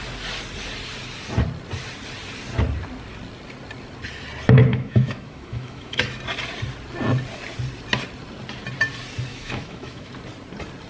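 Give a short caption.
Household cleaning and handling sounds: a cloth rubbing and wiping over surfaces, with scattered knocks and clicks as things are handled and set down.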